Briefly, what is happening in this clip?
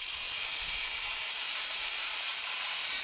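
Angle grinder running steadily, its abrasive disc grinding into a steel crowbar: a high whine over a rasping hiss.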